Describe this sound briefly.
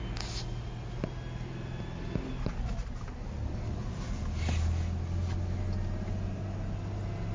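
Car engine heard from inside the cabin while driving through the gears, its pitch climbing in two long stretches of acceleration, with a tick audible between the gear shifts. Several short sharp clicks stand out along the way.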